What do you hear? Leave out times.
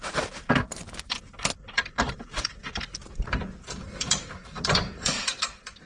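Metal clinking and knocking as steel pins are pushed through the plow push-tube mount brackets and hairpin safety clips are fitted.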